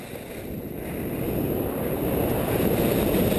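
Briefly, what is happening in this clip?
Wind rushing over the camera's microphone as the skier runs fast down the piste.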